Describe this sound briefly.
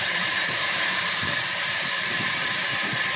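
Steady hiss of steam from a National Coal Board saddle-tank steam locomotive.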